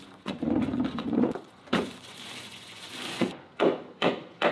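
Plywood sheets being shifted and knocked into place on a van floor: a rumbling scrape and a sharp knock, then three sharp knocks about half a second apart near the end as the tongue-and-groove pieces are seated.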